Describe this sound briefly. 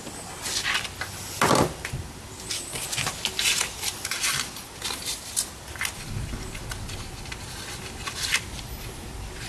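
Playing cards being handled and tucked under a wooden board resting on an MDF jig: scattered light taps, slaps and rustles, with a few louder knocks.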